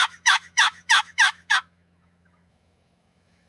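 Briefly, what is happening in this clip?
Turkey yelping.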